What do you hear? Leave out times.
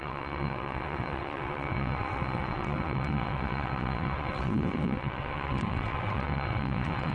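Airbus A320-214's CFM56-5B jet engines during touchdown and rollout on the runway.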